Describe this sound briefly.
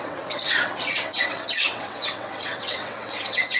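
A group of mongooses giving many short, shrill, squawking calls in rapid overlapping succession, the calling of a territorial fight between mongoose groups.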